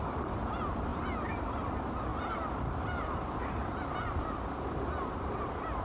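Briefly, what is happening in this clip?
A flock of birds over the river calling again and again.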